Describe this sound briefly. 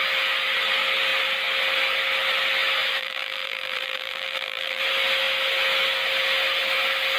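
Electric ULV cold fogger starting up.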